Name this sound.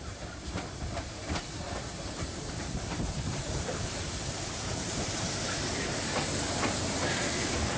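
steam locomotive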